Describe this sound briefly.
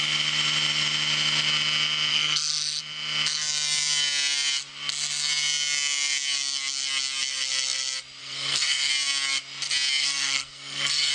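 A hard-drive motor spinning an abrasive-covered platter, with a steel screwdriver tip being ground against it: a harsh grinding hiss over the drive's humming whine.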